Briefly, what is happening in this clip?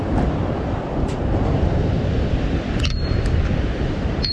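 Spillway water rushing and churning steadily.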